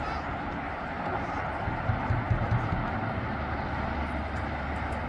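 Outdoor ambience: a steady low rumble with a cluster of heavier thumps about two seconds in, over a faint murmur of distant voices.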